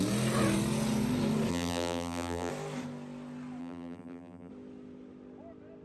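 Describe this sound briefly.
Drag race cars launching and accelerating hard down the strip, engines climbing in pitch and dropping back at gear changes. There are two separate runs.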